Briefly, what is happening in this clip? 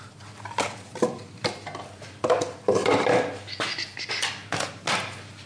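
Cardboard and small objects being handled and set down on a perforated steel welding table: scattered taps, clicks and rustles.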